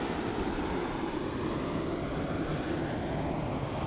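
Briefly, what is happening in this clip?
McDonnell Douglas MD-82 on landing approach passing by.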